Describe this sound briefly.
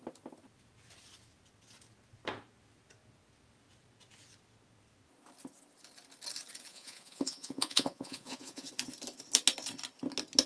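Hard plastic parts of a 3D-printed belt sander being handled and fitted together.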